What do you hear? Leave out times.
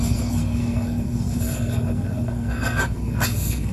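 Hands handling and turning a bamboo cutting board against a fabric blanket: soft rubbing and scraping in three spells, over a steady low hum.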